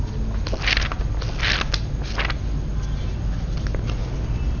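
Pages of a paperback book being flipped and opened by hand: soft paper rustles, with three brief swishes starting about a second in, and small handling clicks.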